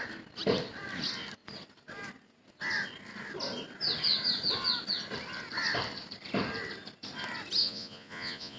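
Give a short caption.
Birds calling and chirping outdoors.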